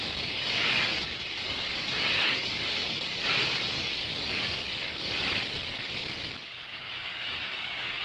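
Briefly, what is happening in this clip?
Oxy-acetylene welding torch flame hissing steadily, with irregular crackles from the molten steel puddle and sparks as the weld is run.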